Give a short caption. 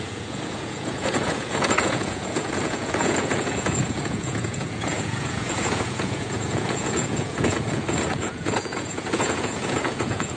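A vehicle driving along a rough, muddy road: steady engine and road noise.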